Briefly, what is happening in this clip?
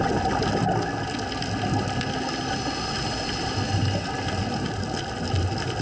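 Scuba diver breathing through a regulator underwater.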